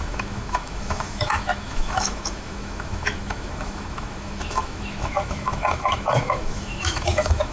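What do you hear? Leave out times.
Typing on a computer keyboard: irregular keystrokes in short runs with pauses between them.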